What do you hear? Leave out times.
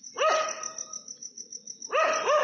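Dog barking in bouts of quick repeated barks, with short pauses between bouts. A steady high-pitched chirring runs underneath.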